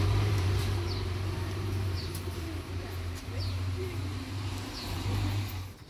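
A steady low hum with a small bird giving short, falling chirps every second or so. The hum cuts off about five and a half seconds in.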